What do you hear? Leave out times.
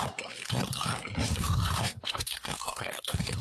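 Close-miked crunching and chewing of fried chicken: irregular crisp crunches with chewing sounds in between, eaten slowly for the sound.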